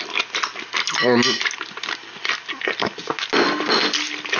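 Metal spoon clinking and scraping against a plate of food, a run of sharp, irregular clicks.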